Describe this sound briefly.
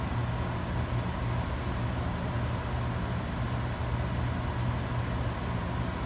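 A steady low hum that does not change, with a faint steady higher tone above it.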